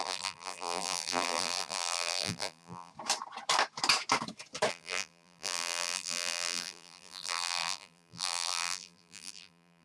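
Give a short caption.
A cardboard trading-card box being torn open and its foil-wrapped packs handled: repeated irregular bursts of tearing and crinkling packaging.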